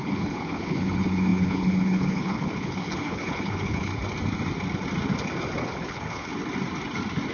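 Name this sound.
combine harvester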